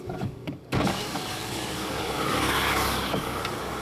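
A car's electric window moving: a knock about a second in, then a motor sound that swells to a peak near the three-second mark, over the car's steady low hum.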